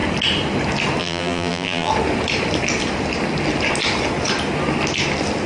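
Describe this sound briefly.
Close-miked eating sounds: irregular wet smacks and clicks from chewing and from a hand squishing and mixing rice with chicken curry.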